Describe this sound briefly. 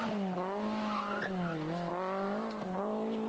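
Rally car engine revving hard.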